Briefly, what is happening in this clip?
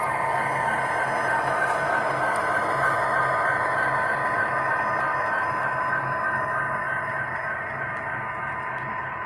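Model diesel locomotive pulling covered hopper cars along layout track.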